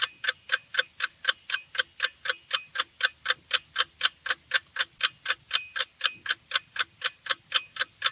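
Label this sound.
clock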